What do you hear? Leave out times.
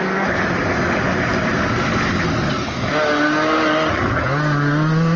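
Race car engines revving hard up a hillclimb course, several cars one after another. The pitch climbs and drops sharply at each gear change.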